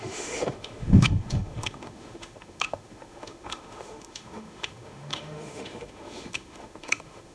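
Close eating sounds of people eating by hand: chewing, crunching and sharp wet mouth clicks, with fingers working food on steel plates. A low thump comes about a second in.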